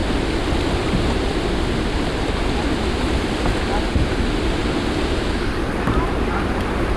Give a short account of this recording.
canou drivers on the lippe, here a specially prepared piece of the river, soundmap nrw - social ambiences and topographic field recordings